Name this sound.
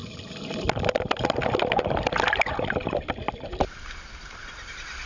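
water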